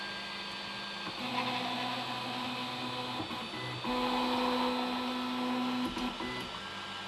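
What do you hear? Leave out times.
Stepper motors of a HyperCube Evolution 3D printer driving the print head along its axes in a movement test, a steady whine at a different pitch for each move.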